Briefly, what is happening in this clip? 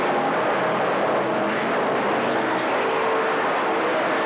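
CB radio receiver tuned to skip: a steady rush of static with short whistling tones at different pitches coming and going, from distant stations breaking through.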